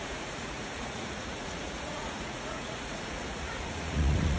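Heavy rain falling onto shallow floodwater over paving, a steady hiss. About four seconds in, a louder, deeper splash as a child runs through the water.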